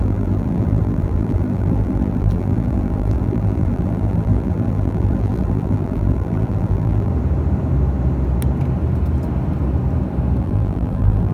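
Bombardier DHC8-Q400's twin turboprop engines and propellers heard from inside the cabin while taxiing after landing: a steady low drone.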